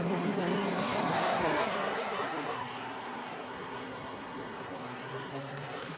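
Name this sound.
jet engine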